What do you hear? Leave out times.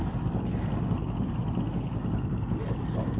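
A boat engine running steadily at close range, with a dense low rumble that holds even throughout.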